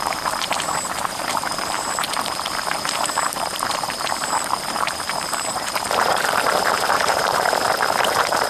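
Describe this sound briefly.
Thick chicken curry bubbling at a rolling boil in a pan over a wood fire.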